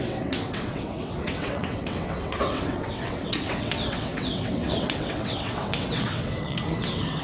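White chalk tapping and scratching on a blackboard as letters are written, in short sharp strokes. From about a third of the way in, a bird gives a run of quick falling chirps, about two a second.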